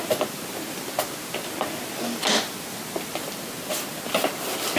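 Extendable stock of an electric airsoft rifle being handled and adjusted: a few faint clicks and taps, with one sharper click about two and a half seconds in.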